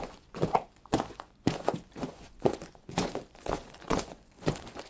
Sound effects > Human sounds and actions
Warlking on dry bark crunch (woody gravel) XY
Subject : Hand held recording of me walking on some tree bark and dusty ground in a barn where we keep the wood. Date YMD : 2025 04 22 Location : Gergueil Indoor, inside a barn where we keep the wood. Hardware : Tascam FR-AV2 Rode NT5 XY mode. Weather : Processing : Trimmed and Normalized in Audacity.
bark, barn, foot, foot-steps, footsteps, FR-AV2, indoors, NT5, Rode, step, Tascam, walk, Walking, wood, woody, woody-gravel, XY